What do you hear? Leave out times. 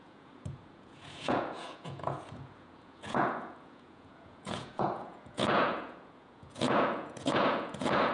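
Knife chopping food on a cutting board.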